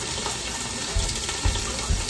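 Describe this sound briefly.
Frozen tuna pieces frying in oil in a stainless steel pot: a steady sizzle with scattered small pops of spattering oil.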